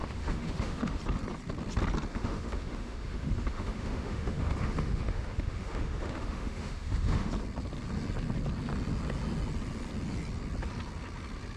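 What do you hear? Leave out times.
2021 Giant Reign Advanced Pro 29 full-suspension mountain bike descending a dirt and rock trail at speed, heard from a chest-mounted action camera: a steady rush of tyre and wind noise with the bike rattling and knocking over roots and stones.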